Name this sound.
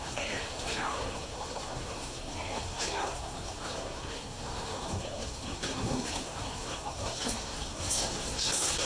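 running water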